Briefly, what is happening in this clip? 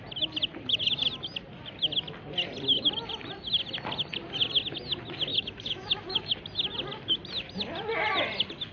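A brood of chicks peeping constantly in rapid high chirps while they feed, with a mother hen clucking low underneath.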